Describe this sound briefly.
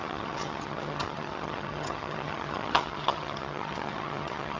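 Steady hum and hiss, broken by scattered sharp clicks and taps.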